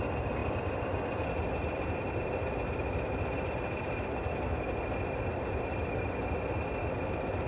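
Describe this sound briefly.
Pair of Class 20 diesel locomotives under way, their English Electric engines running with a high turbocharger whistle.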